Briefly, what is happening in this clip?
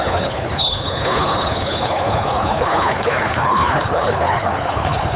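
Volleyball being played in a large, echoing hall: sharp hits of hands on the ball scattered through the rally and short high sneaker squeaks on the court, over a steady din of many voices.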